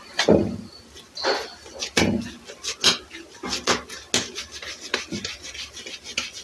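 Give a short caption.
Hands tearing pieces off a mass of risen yeast dough and pressing them into balls in a glazed clay bowl: a string of irregular soft slaps and handling noises, about a dozen strokes.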